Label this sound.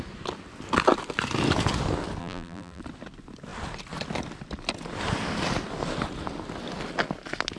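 handling noise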